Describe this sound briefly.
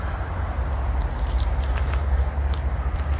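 Outdoor ambience: a steady low rumble with scattered short, high chirps of small birds.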